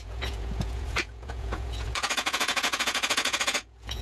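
Impact wrench hammering on a front A-arm bolt in one burst of just under two seconds: rapid, even blows that start about two seconds in and stop abruptly. A few light clicks come before it.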